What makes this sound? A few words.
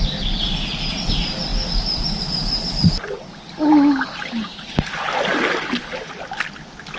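water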